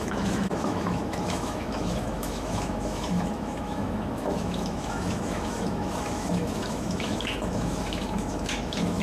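Hands squishing whole pomfret in a wet spice-paste and mustard-oil marinade in a stainless steel bowl: soft wet squelching with scattered light clicks as fingers and fish knock against the steel.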